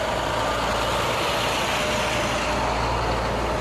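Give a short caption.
A truck driving past close by.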